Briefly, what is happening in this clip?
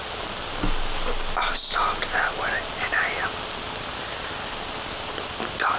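A person whispering in short phrases.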